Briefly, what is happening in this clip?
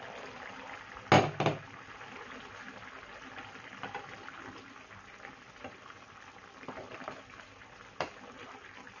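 Chicken adobo simmering and sizzling in an aluminium frying pan.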